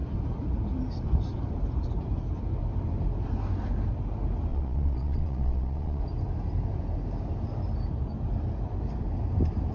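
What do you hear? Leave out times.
Steady low rumble of a car's engine and tyres on the road, heard from inside the moving car.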